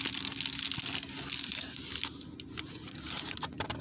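Crackling, rustling handling noise of a phone being moved about in the hand, close to its microphone, over a faint steady hum of small fans running in the car.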